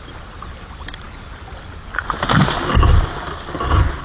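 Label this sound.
camera handling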